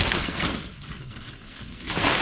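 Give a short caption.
Nylon outdoor gear rustling as it is handled: a gear bag rummaged through and a down sleeping bag pulled about. It comes in two spells.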